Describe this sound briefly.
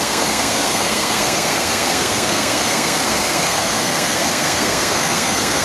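Water rushing steadily down a waterfall and over the boulders of a rocky mountain stream: a constant, even hiss without breaks.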